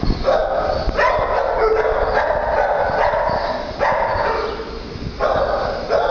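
Dogs barking and yapping over and over in a pack at play.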